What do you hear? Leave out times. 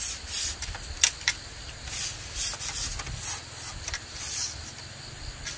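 Repeated short scraping or rubbing strokes, coming in runs with pauses between them.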